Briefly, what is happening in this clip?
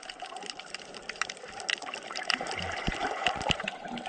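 Underwater water noise picked up by a submerged camera over a coral reef.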